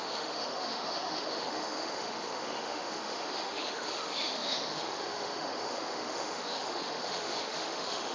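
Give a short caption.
Dawn-chorus-style ambience: a steady high insect drone over a constant background hiss, with birds chirping and trilling now and then.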